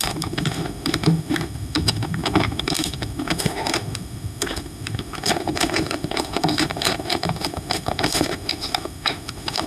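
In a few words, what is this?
toy robot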